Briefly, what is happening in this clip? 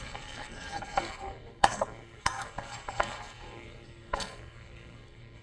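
Metal spoon stirring and beating thick gram-flour batter in a steel bowl, scraping steadily.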